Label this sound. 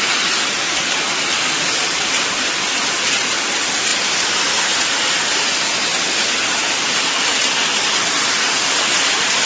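spark fountain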